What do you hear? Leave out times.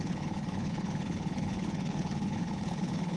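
Cadet-class winged sprint car engine idling steadily in the pits, with no revving.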